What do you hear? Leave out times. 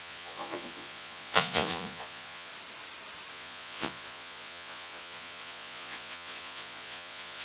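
Bamboo poles knocking and clattering as they are handled.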